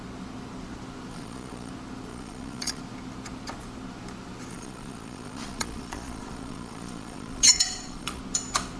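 Light metallic clicks and clinks as a small two-flute end mill is handled and fitted into the milling machine's tool holder, with a quick cluster of clinks about seven and a half seconds in. A steady low hum runs underneath.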